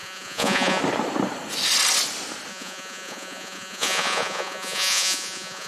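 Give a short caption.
Winda Cyclone 7 seven-shot fireworks cake firing shot by shot.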